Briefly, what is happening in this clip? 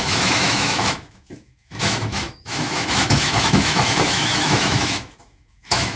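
Power drill with a hole saw cutting through the sheet-metal roof of a school bus.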